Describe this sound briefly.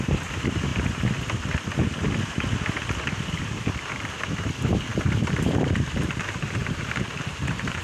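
Rain falling in gusty wind, with wind rumbling on the microphone.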